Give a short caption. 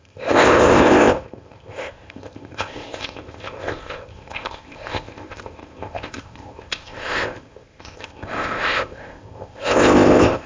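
Close-up chewing and slurping of Jjapaghetti instant black-bean noodles eaten with chopsticks. Mostly soft, wet mouth sounds and small clicks.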